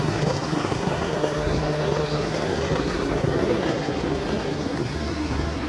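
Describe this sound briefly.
Police helicopter lifting off: its turbine engine hum and the beat of its rotor run steadily.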